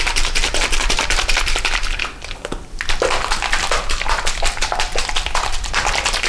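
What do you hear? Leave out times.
Small lidded plastic jar of water and neon slime powder shaken hard, the water sloshing and rattling inside in quick strokes.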